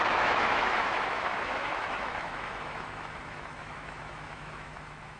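A large audience applauding, the clapping fading steadily away to almost nothing.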